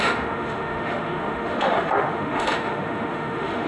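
Small ratchet and socket worked on the water pump housing bolts: a few short, separate metal clicks and knocks, one near the start and three more around two seconds in, over faint room noise.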